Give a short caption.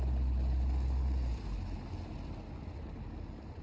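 Steam locomotive Q 350 and its train rolling into the station.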